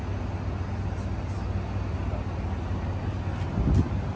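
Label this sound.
truck engine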